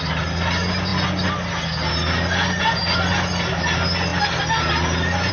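Caterpillar D6R crawler bulldozer's diesel engine running steadily under load, with short squeaks and clatter from its steel tracks as it pushes a pile of dirt and gravel.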